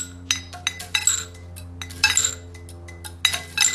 Soundscapes > Urban
Small metal tubes clanged and shuffled on concrete arrythmically. Recorded with a Zoom h1n.